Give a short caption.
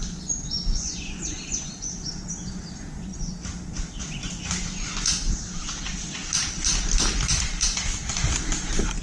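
Footsteps crunching through dry leaf litter and twigs in woodland.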